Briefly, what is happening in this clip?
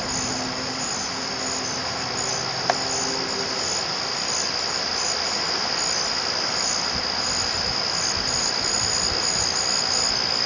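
Steady chirring of insects in the pasture grass.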